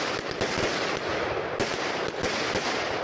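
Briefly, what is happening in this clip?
Aerial fireworks going off in quick succession.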